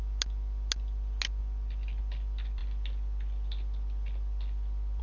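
Three sharp computer mouse clicks about half a second apart, then a run of lighter keystrokes on a computer keyboard as a password is typed, over a steady low hum.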